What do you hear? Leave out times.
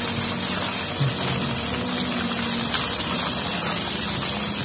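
Oat-coated tilapia fillet pieces deep-frying in a wok of hot oil: a steady sizzle of bubbling oil.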